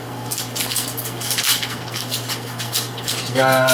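Foil Pokémon booster-pack wrapper crinkling and crackling in the hands as it is opened, in an irregular run of sharp crackles. A low steady hum sits underneath.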